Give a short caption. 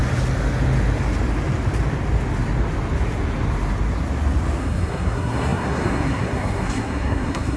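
Steady low rumble of street traffic, with a few sharp clicks.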